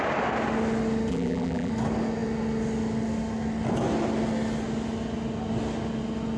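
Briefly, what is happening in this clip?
CNC sheet-metal folding machine running with a steady hum, with clanks of steel sheet being handled and folded.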